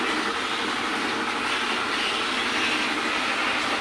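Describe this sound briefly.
Pressure washer's water jet making a steady, loud hiss that stays constant throughout.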